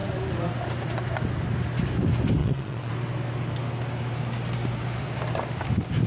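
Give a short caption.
Steady low machinery hum.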